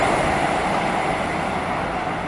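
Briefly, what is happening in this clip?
Electric multiple-unit trains running through a station on the West Coast Main Line.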